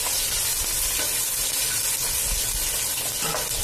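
Freshly added sliced onions sizzling in hot oil in a nonstick pot: a steady high hiss, with scrapes and small taps as a wooden spatula stirs them.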